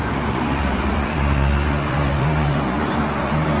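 Street traffic: a motor vehicle's engine hum with road noise, steady, the hum growing a little stronger about a second in.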